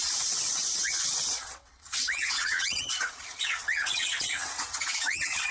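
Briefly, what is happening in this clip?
Cockatiels chattering and squawking in a busy run of short chirps and harsh calls, with brief pauses. These are cockatiel mating calls, meant to bring a pair into breeding condition.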